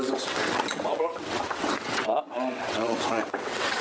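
Men's voices talking, with a spell of rustling, scraping handling noise in the middle.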